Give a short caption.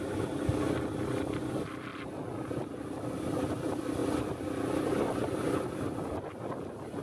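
Small dirt bike's engine running under way on a rough dirt trail, its note rising and falling with the throttle.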